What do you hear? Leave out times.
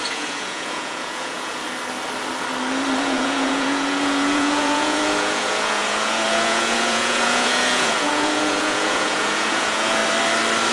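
Porsche Cayman race car's flat-six engine heard from inside the cabin at racing speed.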